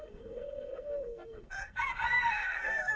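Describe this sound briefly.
Birds calling: two long, low, wavering calls.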